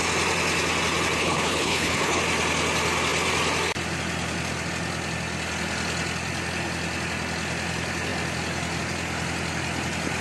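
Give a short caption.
A belt-driven rice milling machine running steadily.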